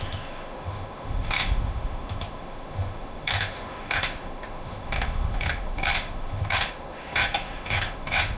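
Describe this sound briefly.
Computer mouse clicking: about twenty short, sharp clicks at irregular intervals, some in quick runs, over a faint steady hum.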